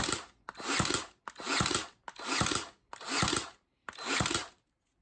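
Von Haus 18 V cordless nail and staple gun firing repeatedly in contact-firing mode, about six shots a little under a second apart: each a short build-up ending in a sharp crack as a nail is driven into wood. The repaired gun's motor-driven piston is driving nails again.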